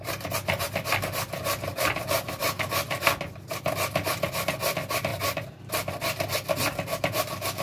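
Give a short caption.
Cucumber being grated on a hand grater.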